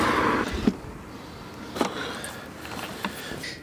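Wooden box easel being set up: a rustle at first, then a few separate sharp clicks and knocks as its sliding wooden legs and fittings are adjusted.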